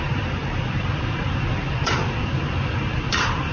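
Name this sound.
clicks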